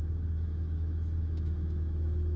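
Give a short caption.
Kobelco amphibious excavator's diesel engine running at a steady, even drone while the boom and bucket work, with a few faint clicks over it.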